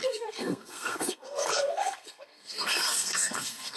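A man chewing a mouthful of salted duck egg, with wet mouth sounds and a few short closed-mouth hums.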